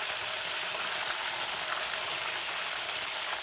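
Chicken wings deep-frying in a pot of hot oil: a steady, dense sizzle dotted with many small crackles and pops.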